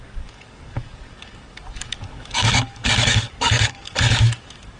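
Airsoft rifle firing four short full-auto bursts close by, starting about halfway in, each a rapid rattle of shots lasting about a third of a second.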